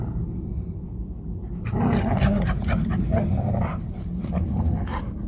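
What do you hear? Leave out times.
A yellow Labrador retriever and a Hungarian vizsla growling and panting as they tug on a ball held between their mouths.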